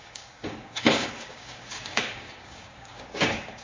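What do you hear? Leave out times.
Irregular knocks, clicks and short scrapes, dozens of them, from hands working at the underside of a wall-mounted split air conditioner's indoor unit, handling its plastic casing and the piping behind it.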